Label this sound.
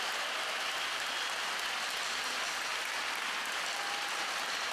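applause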